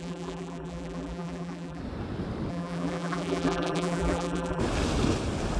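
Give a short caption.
Sea surf washing and breaking against a rocky shore, with wind buffeting the microphone.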